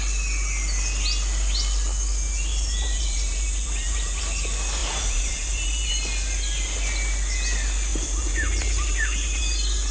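Tropical forest ambience: a steady high insect drone with many short bird chirps and quick whistles scattered through it.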